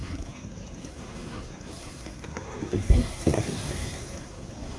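A few short knocks and bumps against a kayak, clustered about three seconds in, over steady background noise.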